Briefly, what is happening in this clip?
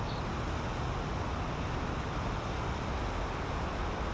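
Five-segment solid rocket booster of NASA's Space Launch System firing on a horizontal static test stand: a loud, steady rush of noise with a deep low rumble, unchanging in level.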